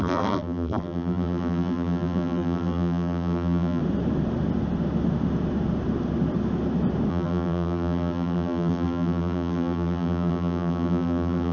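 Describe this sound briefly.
Steady road and engine noise inside a moving car's cabin.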